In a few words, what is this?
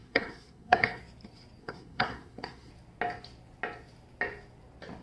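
spoon and pan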